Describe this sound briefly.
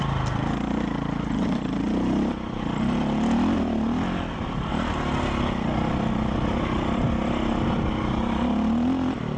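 KTM dirt bike engine revving under load, its pitch rising and falling continuously as the throttle opens and closes on a rough climbing trail.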